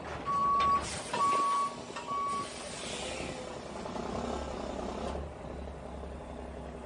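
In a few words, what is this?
backup alarm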